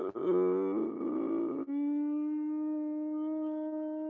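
A person humming a long thinking 'hmmm'. The pitch wavers for about the first two seconds, then is held steady on one note.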